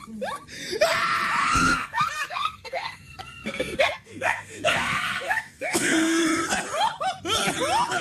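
People laughing hard at a roast joke, with quick high-pitched peals and two louder shrieking outbursts, about half a second in and about five and a half seconds in.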